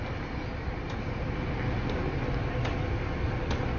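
Stainless-steel Southern Aurora passenger train moving away: a steady low rumble with a few faint, sparse clicks.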